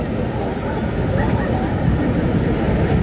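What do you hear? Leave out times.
Indistinct voices talking over a steady rush of wind and sea water heard from a ship's deck.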